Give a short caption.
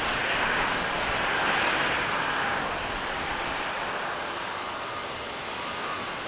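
Airbus A350-900 jet airliner taking off, its Rolls-Royce Trent XWB engines at takeoff power through the roll and lift-off.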